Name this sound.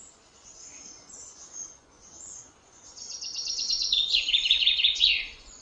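bird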